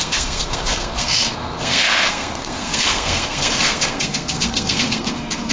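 Coarse sea salt crunching and rustling as hands scoop it and pack it over a whole fish: many quick gritty crackles, with a longer hiss of pouring grains about two seconds in.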